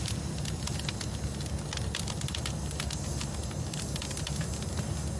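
Wood campfire crackling, with frequent irregular sharp pops over a low steady rumble.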